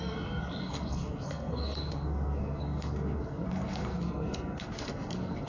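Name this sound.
birds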